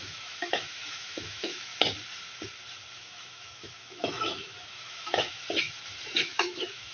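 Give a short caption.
Ground beef sizzling as it browns in an aluminium pot, with a steady hiss.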